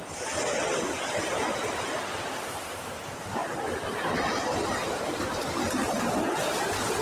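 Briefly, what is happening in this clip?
Small waves breaking and washing up a sandy, pebbly beach, the rush of surf swelling and falling.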